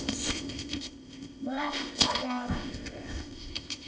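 A long paper till receipt rustling and crackling as fingers handle it and slide it along, with many small irregular crinkles.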